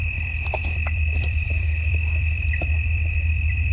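Crickets trilling in a steady, high, unbroken chorus, with a few faint clicks and a low steady rumble underneath.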